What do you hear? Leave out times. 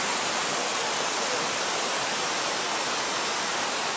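Mountain stream water rushing down small waterfalls and over rocks: a steady, unbroken roar of falling water.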